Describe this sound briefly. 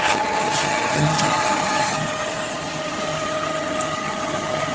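Beko RS 2121 robot vacuum running: the steady whir of its suction fan and brushes.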